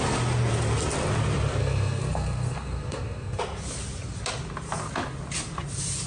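A low rumble for the first two or three seconds, then several sharp clicks and taps, the loudest about three and a half seconds in, as a plastic case of LED headlight bulbs is handled and opened.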